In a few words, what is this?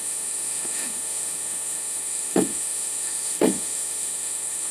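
insects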